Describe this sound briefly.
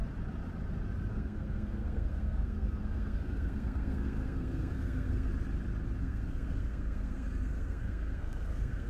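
City street traffic.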